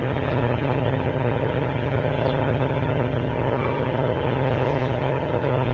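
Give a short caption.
Wheeled excavator's diesel engine running steadily under hydraulic load as the bucket digs, its tone stepping up and down as the load changes.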